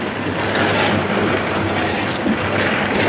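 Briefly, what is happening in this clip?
A machine running steadily: a continuous mechanical noise with a low hum under it and a few faint clicks.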